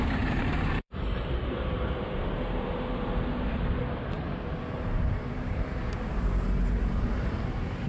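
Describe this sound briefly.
Outdoor street sound: road traffic going by.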